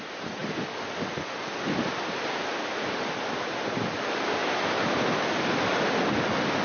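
Strong Santa Ana offshore wind gusting and buffeting the microphone over the rush of surf, the noise building slowly louder toward the end.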